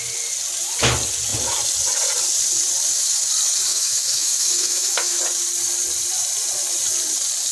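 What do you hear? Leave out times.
Butter melting and sizzling in a nonstick frying pan.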